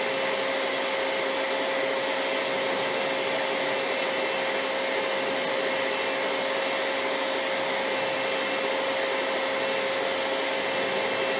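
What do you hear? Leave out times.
Electric stand mixer running steadily, whisking a base of heavy cream, half-and-half and condensed milk: an even motor whir with one constant tone through it.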